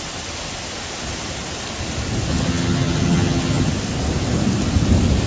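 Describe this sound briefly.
Heavy summer thunderstorm downpour falling steadily.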